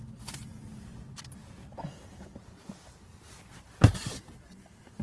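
Rustling and small clicks of things being handled inside a stopped car, with one sharp knock about three and a half seconds in, the loudest sound.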